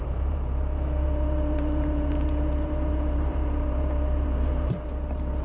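Road roller's engine running steadily. A single sharp thump sounds about five seconds in.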